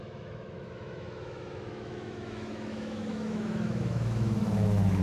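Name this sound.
airplane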